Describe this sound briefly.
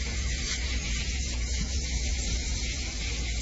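A long, faint inhale through a live resin vape cartridge pen: a steady soft hiss of air drawn through the cartridge.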